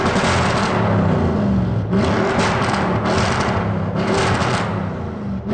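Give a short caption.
Straight-piped Audi RS6 Performance twin-turbo 4.0 V8 revved hard again and again, each rev falling away into loud crackles and bangs. Its tune injects fuel a little longer so it bangs longer and harder.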